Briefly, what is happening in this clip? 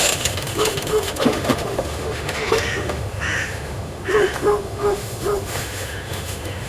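Outdoor country ambience with birds calling: groups of short, low, repeated cooing notes, like a pigeon's, several times over, with a few higher chirps and a faint steady background rumble.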